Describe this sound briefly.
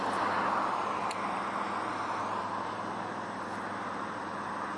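Jet engines of a Boeing 787 airliner running at taxi power as it taxis past, a steady engine noise with a low hum.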